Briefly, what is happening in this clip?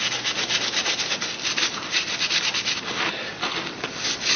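Toothbrush scrubbing cleanser paste over a brass model locomotive tender truck to remove tarnish, in quick back-and-forth scratchy strokes.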